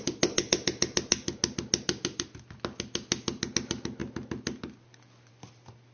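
Rapid, even tapping of an ink pad against a rubber stamp to ink it, about eight taps a second. It fades slightly and stops about four and a half seconds in.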